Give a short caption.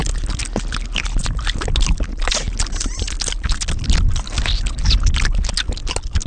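A man chewing loudly: a dense, continuous run of sharp mouth clicks and smacks.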